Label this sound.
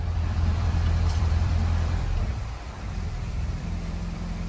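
boat engine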